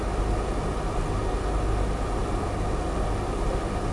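Steady low hum with faint hiss and nothing else, the background of an open audio line that has gone quiet.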